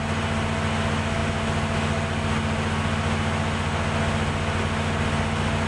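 Perkins diesel generator set running steadily, a low, even engine drone with a hiss over it.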